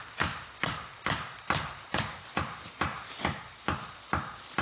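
Axes pounding wooden stakes into the ground: a steady run of sharp knocks, a little over two a second.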